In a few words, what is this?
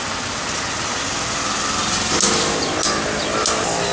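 bird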